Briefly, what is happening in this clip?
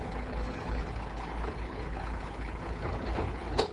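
Heavy diesel engines of a CASE CX210B excavator and Scania dump trucks running steadily while the excavator loads soil into a truck bed, with a few sharp metal knocks.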